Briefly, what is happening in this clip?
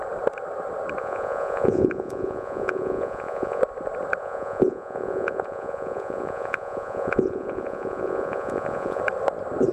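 Underwater ambience picked up by a submerged camera: a steady, muffled rush of water with frequent small clicks and occasional dull knocks as swimmers move around it.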